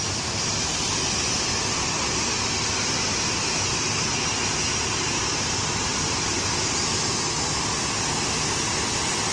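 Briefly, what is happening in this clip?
Boeing 737 jet engines running at taxi power as the airliner rolls in toward the gate: a steady, loud rumble and hiss with a faint thin high whine held throughout.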